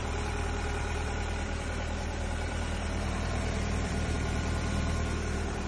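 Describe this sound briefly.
Kubota DC95 combine harvester's diesel engine running steadily, heard from the operator's seat.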